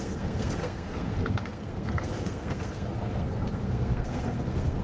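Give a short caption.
Interior noise of a moving bus: the diesel engine running steadily under road noise, with frequent irregular clicks and rattles.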